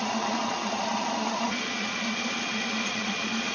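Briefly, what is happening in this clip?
Steady loud hiss of steam escaping from a stationary double Fairlie narrow-gauge steam locomotive. A whistling tone rides on the hiss.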